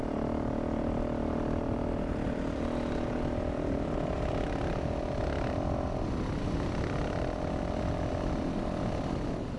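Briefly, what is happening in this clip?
Dirt bike engine running steadily at riding speed, heard from on the bike, with wind rush on the microphone.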